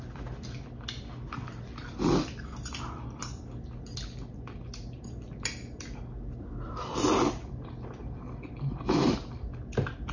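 Fettuccine noodles slurped three times in short, noisy bursts, between quiet chewing and light clicks of chopsticks against a ceramic bowl.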